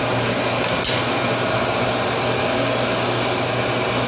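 A single sharp metal clink about a second in, with a fainter tap just before it, as metal is knocked against a steel vise. A steady background hum runs throughout.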